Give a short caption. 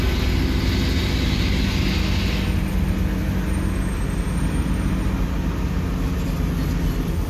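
Diesel engine of a Volvo vehicle running steadily under way, heard from inside its cab, with a low rumble throughout.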